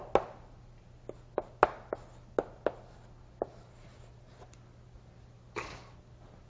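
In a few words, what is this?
tapping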